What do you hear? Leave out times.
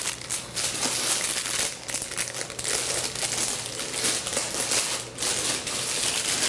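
Plastic bread bag crinkling and rustling as it is handled and opened, with many sharp crackles.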